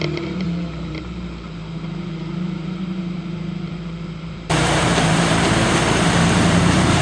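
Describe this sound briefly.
Mercedes-Benz 230GE G-Wagen's engine running under load off-road.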